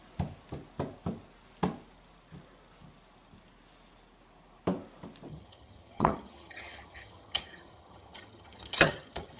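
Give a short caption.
Scattered clinks and knocks of a glass bottle and forks being handled and set down on a wooden floor.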